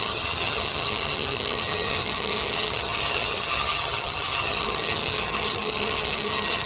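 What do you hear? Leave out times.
Small electric motor of a remote-controlled toy tower crane running steadily.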